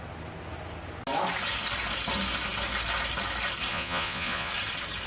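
Kitchen tap turned on about a second in, water running steadily into the sink.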